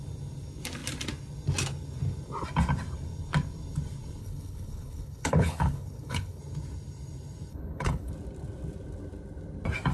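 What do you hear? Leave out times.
Cooking clatter at a gas stove: a non-stick frying pan and a spatula knocking and scraping against it as a naan is warmed and turned, with scattered sharp clicks and knocks.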